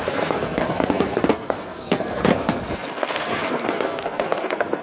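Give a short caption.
Many fireworks going off at once.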